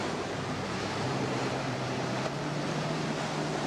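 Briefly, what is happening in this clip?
Surf washing on the beach and wind buffeting the microphone.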